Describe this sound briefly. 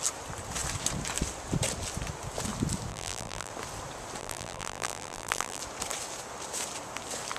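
Footsteps walking across a dry dirt and grass yard.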